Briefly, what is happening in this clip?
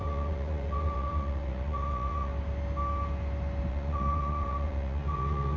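A short burst of TV-static hiss that cuts to silence.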